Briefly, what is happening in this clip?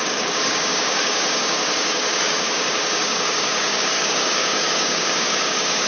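Mark VII rollover car wash spraying water over the car, with its pump and motors running: a loud, steady rushing hiss.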